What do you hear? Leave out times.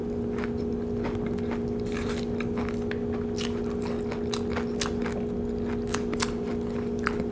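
Close-up chewing and crunching of a crisp taco, with scattered crackles.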